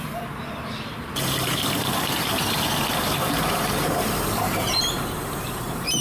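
Water from a garden hose pouring into a slimline 35-litre poly water tank through its filler hole: a steady rushing fill that gets louder about a second in. A few bird chirps over it near the end.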